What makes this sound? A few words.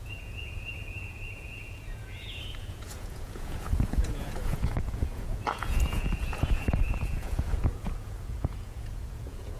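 bird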